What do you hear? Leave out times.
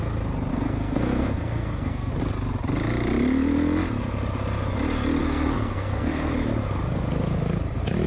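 Single-cylinder four-stroke dirt bike engine being ridden, its pitch rising and falling continuously as the throttle is worked.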